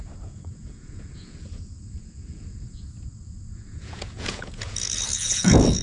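Spinning reel cranked for nearly two seconds near the end, giving a high whirring as a hooked crappie is reeled in. A thump comes in the middle of the winding, with soft handling of rod and kayak before it.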